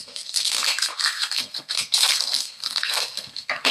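Parchment paper crinkling and chilled, crisp chocolate-coated pork-rind clusters crackling as they are broken apart by hand and spoon on a metal baking sheet: a dense run of irregular crackles.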